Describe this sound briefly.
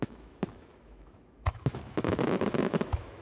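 Weco aerial firework shells bursting with sharp bangs throughout.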